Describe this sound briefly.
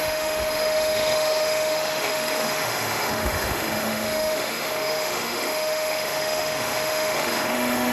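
Bagless upright vacuum cleaner running steadily on a thick area rug, its motor giving a constant whine over the rush of suction. The pitch of a lower hum wavers as it is pushed back and forth, with a few soft knocks along the way.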